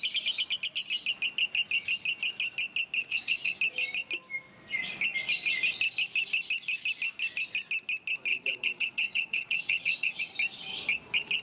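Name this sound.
lovebird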